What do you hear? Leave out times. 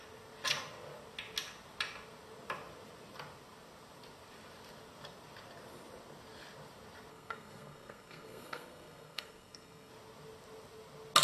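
Hex key turning a bolt into a wooden rocking-chair frame.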